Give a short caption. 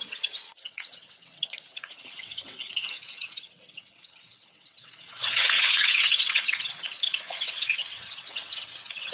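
Rice-flour-coated bombil (Bombay duck) fillets frying in hot oil in a pan.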